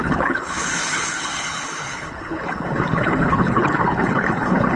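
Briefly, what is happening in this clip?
Underwater sound of scuba breathing through a regulator.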